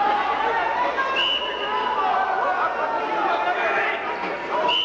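Chatter of many voices in an arena crowd, talking over one another. Two short high-pitched steady tones, one about a second in and one near the end.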